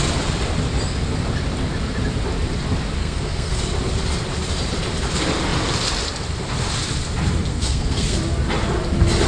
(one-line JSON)
{"date": "2011-09-10 15:42:00", "description": "wasstraat tankstation\ncar washing street tankstation", "latitude": "52.16", "longitude": "4.45", "altitude": "1", "timezone": "Europe/Amsterdam"}